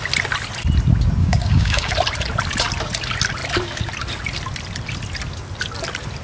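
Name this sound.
water splashing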